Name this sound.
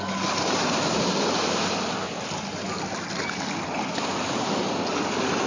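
surf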